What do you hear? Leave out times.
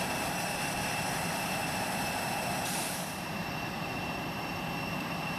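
Jet engines idling with a steady high-pitched whine.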